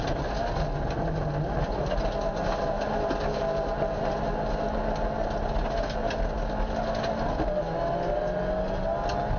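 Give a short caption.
Autocross race car engine heard from inside the cabin at racing speed, revving up through the gears and dropping back repeatedly as the car brakes and accelerates through the corners. Frequent short knocks and rattles run over the engine sound throughout.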